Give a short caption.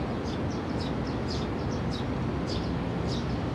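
A steady low rumble with a faint hum, under many quick, irregular high chirps from small birds.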